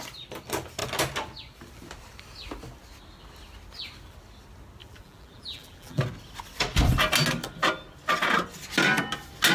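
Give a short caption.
Clicks, knocks and clatter of a door and a wall-mounted metal mailbox being opened and handled.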